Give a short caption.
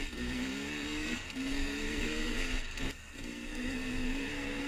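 KTM 300 XC-W two-stroke dirt bike engine heard from on the bike, revving up and down with the throttle as it rides a trail.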